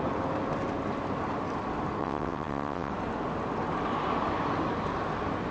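Steady road and wind noise inside a car cruising at highway speed, about 65 mph.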